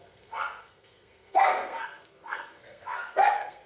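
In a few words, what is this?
puppy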